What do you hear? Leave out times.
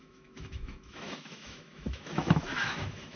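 Handling of plastic ice-cube trays and a plastic bag on a wooden table: scattered clicks, light knocks and rustling.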